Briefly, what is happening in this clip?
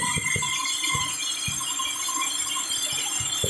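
Sawmill band saw cutting lengthwise through a large log, its blade giving a steady, high-pitched metallic ringing whine.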